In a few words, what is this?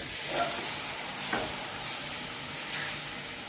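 frying food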